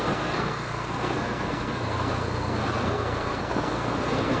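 Motorcycle engine running steadily while riding, with road noise.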